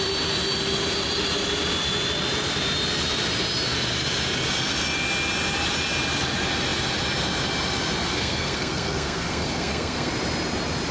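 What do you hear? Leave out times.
Boeing 767's twin turbofan jet engines running at low taxi power.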